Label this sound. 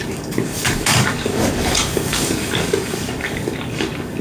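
chewing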